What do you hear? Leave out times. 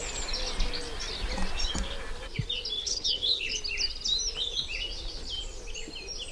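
Dawn chorus of many songbirds singing and chirping over one another, with lower wavering calls underneath.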